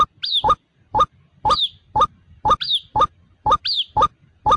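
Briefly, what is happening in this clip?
White-breasted waterhen calling.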